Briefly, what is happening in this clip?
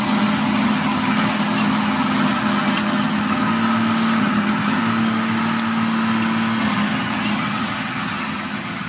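John Deere 6850 self-propelled forage harvester running, a steady loud machine drone and whine.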